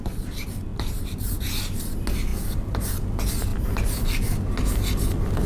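Chalk writing on a blackboard: a steady run of short taps and scratches as letters are written.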